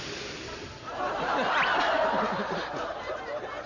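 Studio audience laughing. The laughter swells about a second in and eases off toward the end.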